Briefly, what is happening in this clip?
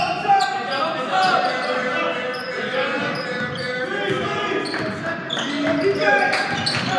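A basketball dribbling and bouncing on a hardwood gym floor during play, with indistinct voices of players and spectators calling out throughout, echoing in a large gymnasium.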